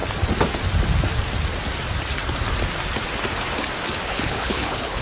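Steady heavy rain falling and pattering on surfaces, with a few low thuds about a second in.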